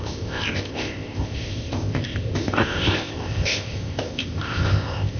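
Soft footsteps on a tiled floor and handling noise from a hand-held phone as a person walks, with a few light clicks.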